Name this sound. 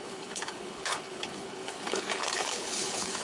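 brown sugar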